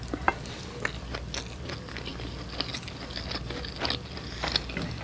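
Close-miked chewing of a hand-fed mouthful of biryani rice: faint, scattered mouth clicks and smacks.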